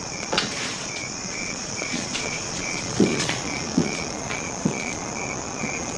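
Night ambience of crickets: a steady high insect trill with a cricket chirping in an even rhythm, a little over two chirps a second. A few short soft knocks sound over it.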